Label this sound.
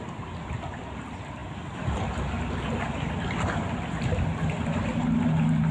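floodwater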